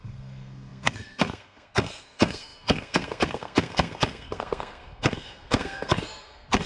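Rapid pistol fire from a Springfield Prodigy, a 2011-style double-stack pistol: about twenty sharp shots, mostly in quick pairs with short pauses between them as the shooter moves from target to target.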